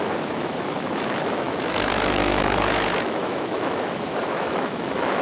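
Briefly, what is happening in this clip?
RC model airplane in flight: a steady rush of propeller and airflow noise.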